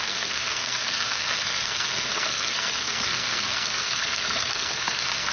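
Mojarra fish frying in hot oil in a pan: a steady sizzle with faint crackling pops.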